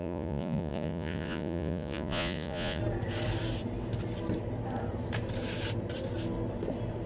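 Sushi prep handling at a cutting board: a sharp clack of a tray or lid set down about half a second in, then rubbing and rustling of a plastic-wrapped bamboo rolling mat and gloved hands, with a few lighter knocks. A steady low hum runs underneath.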